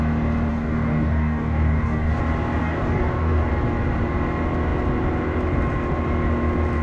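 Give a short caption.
Off-road vehicle engine running steadily as it drives along a dirt trail.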